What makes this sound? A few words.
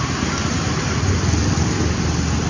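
ambient noise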